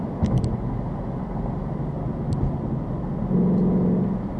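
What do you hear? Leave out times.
Ford Mustang GT's V8 engine running as the car drives at low speed, a steady low engine note that swells louder several times when the throttle opens.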